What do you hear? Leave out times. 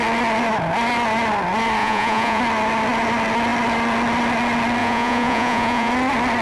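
OS 21-RXM .21 nitro glow engine of an RC model power boat running at high revs with a steady high pitch.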